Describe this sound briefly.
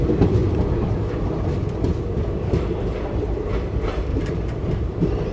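Passenger coach of a diesel-hauled train rolling out of a station, its wheels clicking irregularly over the rail joints above a low running rumble.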